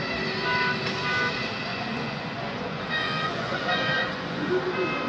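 Busy indoor hall ambience of people's voices, with clusters of short, steady horn-like toots.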